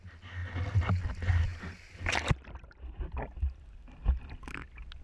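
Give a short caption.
Sea water splashing and sloshing against rocks.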